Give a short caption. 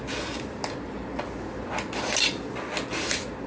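Kitchen knife cutting a beetroot into small pieces over a steel plate.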